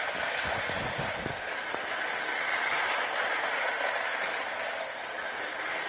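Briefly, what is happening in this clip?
Lionel O gauge model freight train running round the track: the steady whir and clatter of the locomotive's motor and wheels on the metal rails, with a few sharp clicks.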